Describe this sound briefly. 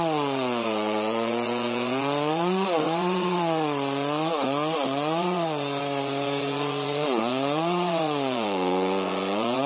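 Modified-exhaust 40 cc two-stroke Husqvarna 125 chainsaw with a Stihl bar cutting a young rubber tree.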